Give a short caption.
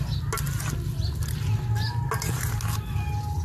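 Metal spoons scraping and clinking against a stainless steel mixing bowl as shredded green mango salad is tossed, with a few sharp clinks among the softer rustle.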